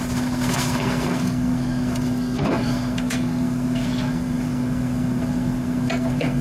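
Handling sounds at a sewing machine while the machine is not stitching: one knock about two and a half seconds in, then three light clicks close together near the end, over a steady low hum.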